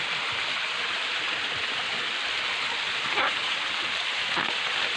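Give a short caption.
Steady rush of running water from a small waterfall.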